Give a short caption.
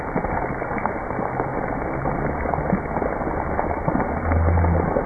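Splash-pad water jets and sprays, slowed down and pitched low, heard as a faint, muffled, crackling rush. A few low drawn-out hums rise out of it, the slowed voices of children.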